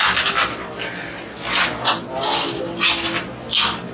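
Crisp potato chips crunching as they are chewed and nosed about in the bowls without hands, in several short crackly bursts: one right at the start, then more around the middle and just before the end.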